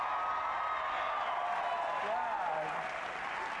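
Studio audience applauding and cheering, easing off near the end as a man starts to speak.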